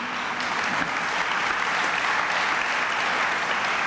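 Large audience applauding steadily, a dense, even clapping.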